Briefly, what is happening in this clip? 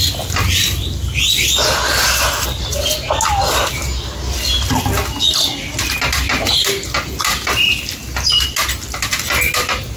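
Close-miked eating by hand: fingers working rice and curry on a steel plate, with chewing and many quick wet mouth clicks throughout.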